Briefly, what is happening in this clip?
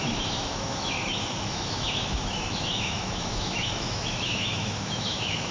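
Night chorus of chirping insects.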